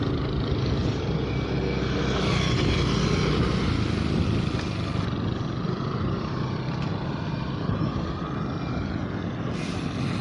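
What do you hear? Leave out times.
Motor vehicles passing close by on the road.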